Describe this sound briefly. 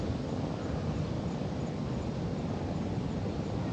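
Steady outdoor background noise, mostly a low rumble.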